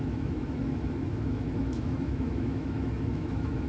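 Steady low rumble of fume-hood ventilation airflow, with two faint clicks, about two seconds in and near the end.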